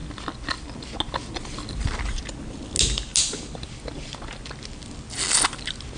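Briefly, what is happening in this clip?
Gum chewed close to the microphone: wet mouth smacks and crisp clicks of the gum at an irregular pace.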